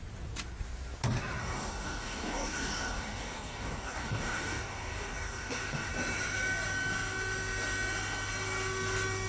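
A single sharp knock about a second in, then the steady hum and whine of a KONE hydraulic elevator running, with several held tones. Its low hum builds toward the end.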